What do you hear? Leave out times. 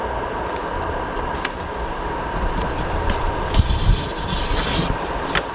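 Rustling and scattered clicks and knocks of a cable and gear being handled, over a steady low rumble.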